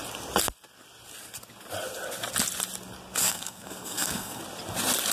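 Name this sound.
footsteps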